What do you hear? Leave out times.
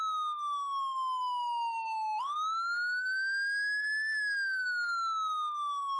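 Emergency-vehicle siren in wail mode.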